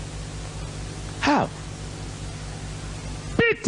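Steady hiss with a low hum, broken about one and a half seconds in by one short vocal shout that falls sharply in pitch; speech begins near the end.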